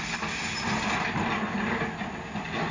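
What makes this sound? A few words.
hydraulic breaker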